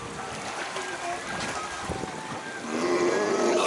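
Pool water sloshing and lapping as seals swim, with a voice rising in the last second and a brief splash at the very end.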